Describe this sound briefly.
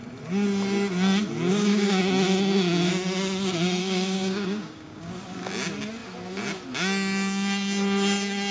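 Small junior motocross bike engines revving hard as they ride the track, the pitch climbing and dropping again and again with throttle and gear changes.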